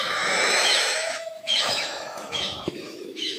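Birds chirping and calling, several short calls over a hissing background.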